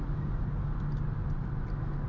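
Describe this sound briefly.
Cabin sound of a Skoda Octavia II's 1.6 MPI four-cylinder petrol engine cruising at highway speed, a steady engine drone over tyre and road noise.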